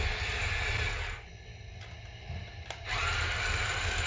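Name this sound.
RC tank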